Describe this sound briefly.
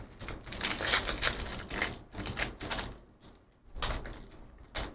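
Foil trading-card pack being torn open and crinkled in the hands.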